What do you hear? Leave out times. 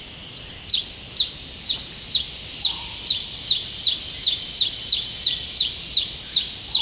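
Tropical forest chorus of insects and birds.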